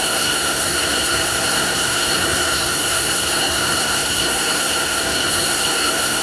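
Steady, even hiss with a few constant thin high-pitched whining tones, unchanging throughout; no distinct tool clicks or knocks stand out.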